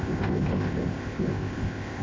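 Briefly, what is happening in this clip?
Skyrail suspended gondola car running along its elevated guideway, heard from inside the cabin: a steady low running hum with scattered clicks and knocks from the running gear.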